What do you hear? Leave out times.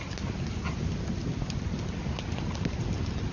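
Campfire burning with scattered sharp crackles and pops of wood, five or so in all.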